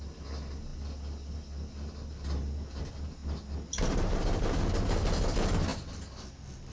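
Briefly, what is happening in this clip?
Cable car gondola running over a support tower's sheave wheels.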